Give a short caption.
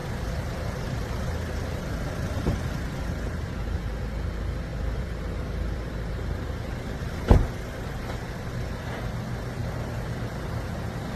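Steady low engine hum of a vehicle idling.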